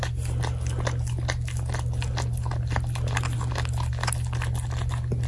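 A whelping cocker spaniel licking and nibbling, making irregular wet clicks and smacks, over a steady low hum.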